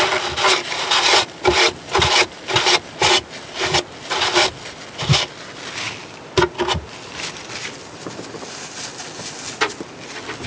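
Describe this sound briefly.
A wad of tissue scrubbed back and forth over the plastic hangar deck of a ship model, wiping off black weathering colour, in long stretches of steady rubbing.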